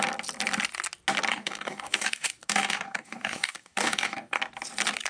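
Small plastic gift-box-shaped blind boxes rattling and clattering against each other in irregular bursts as they are shaken and shuffled between two hands, then tumbling onto a tabletop at the very end.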